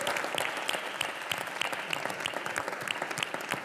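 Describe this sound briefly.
A large audience applauding in a big hall.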